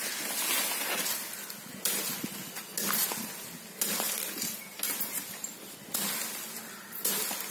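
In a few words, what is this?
garden tool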